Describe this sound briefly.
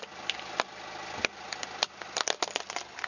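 Car tyre rolling over hard plastic toys, crushing them with clusters of sharp cracks and snaps, over the low steady hum of the car's idling engine.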